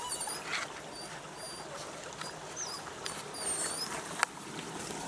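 Footsteps and brushing through leafy undergrowth, with small birds giving short high chirps several times in the background. A single sharp click comes about four seconds in.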